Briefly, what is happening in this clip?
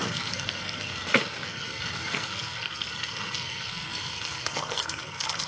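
Water spurting steadily from a garden hose, with splashes as a dog bites and laps at the jet.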